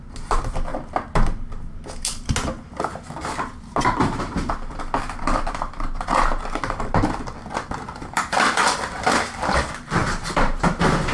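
A cardboard trading-card hobby box being opened and its contents handled: scattered clicks and taps with bursts of crinkling packaging, busiest about two-thirds of the way through.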